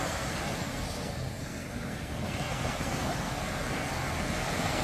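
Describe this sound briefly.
Small sea waves breaking and washing up a sandy beach.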